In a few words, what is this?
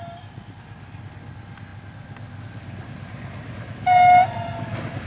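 passenger train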